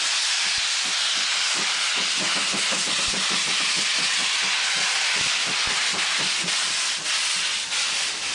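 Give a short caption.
Steam locomotive working a train away with a loud, steady hiss of escaping steam.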